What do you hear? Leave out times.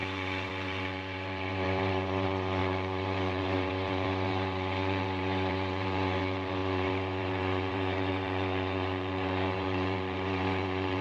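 Small outboard motor running steadily under way, its pitch holding even at cruising speed.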